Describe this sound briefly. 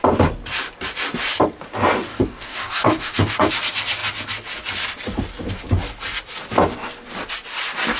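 Repeated rubbing and scraping strokes on wood by hand.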